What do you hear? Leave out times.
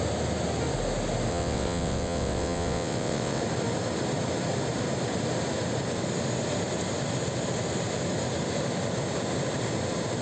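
Steady rush of airflow past the cockpit of an Esqual VM1 light aircraft gliding with its engine shut down and propeller stopped.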